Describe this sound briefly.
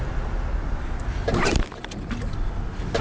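Yamaha 9.9 outboard motor running on choke.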